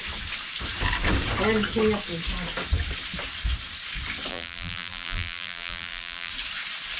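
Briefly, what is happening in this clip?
Food frying in hot oil: a steady, crackling sizzle.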